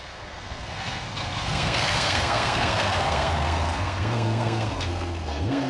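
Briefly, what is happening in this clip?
Four-wheel-drive rally cars, Subaru Impreza and Mitsubishi Lancer Evolution types, revving hard through a tight gravel hairpin one after another. Engine pitch climbs and drops with throttle and gear changes over the hiss of gravel.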